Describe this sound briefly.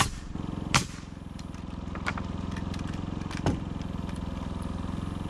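A motor runs with a steady drone while about six sharp knocks land at irregular intervals, hammer blows on the shed's framing.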